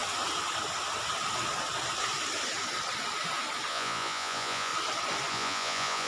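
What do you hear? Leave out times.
Heavy rain pouring steadily, mixed with the rush of floodwater flowing past; a thin steady high tone runs underneath.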